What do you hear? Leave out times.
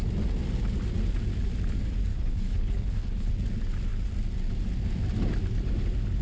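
Range Rover Sport driving through heavy rain on a wet dirt road, heard from inside the cabin: a steady low rumble of engine, tyres and road, with rain on the body.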